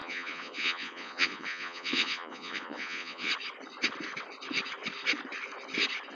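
Footsteps crunching on gravel at a steady walking pace.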